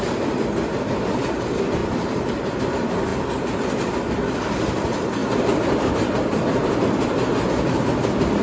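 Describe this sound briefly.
Vintage R1/9 subway car running at speed through a tunnel, heard from inside the car.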